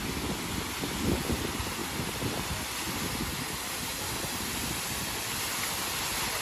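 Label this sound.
fountain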